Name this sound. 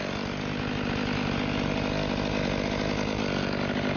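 chainsaw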